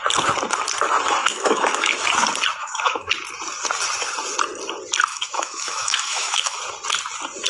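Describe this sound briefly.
Close-miked chewing of shaved ice coated in matcha powder: irregular crunching and crackling of ice between the teeth, with wet mouth sounds.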